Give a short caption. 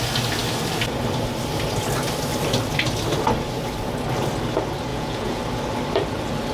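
Shower water running.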